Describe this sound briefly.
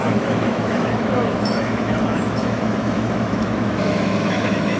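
Diesel engine of a hydraulic excavator running steadily, with people talking in the background.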